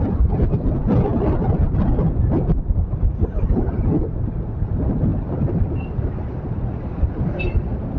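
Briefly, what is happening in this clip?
Wind rushing over the camera microphone with engine and road noise from a motorcycle on the move, swelling and easing as it rides.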